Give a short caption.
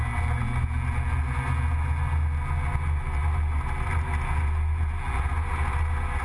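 Gilera Runner 180 scooter engine running steadily at cruising speed, a constant low drone with rushing noise from the ride, its pitch drifting only slightly with the throttle.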